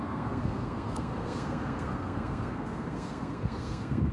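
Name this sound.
wind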